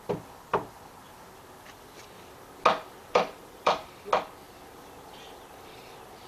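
Hammer striking wood, as in nailing deck framing: two light taps, then four hard blows about half a second apart, and one more blow at the very end.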